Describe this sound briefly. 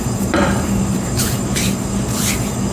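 Scattered kitchen handling sounds: a few sharp clicks and a knock as a knife is laid down on a wooden cutting board, a brief rub of hands.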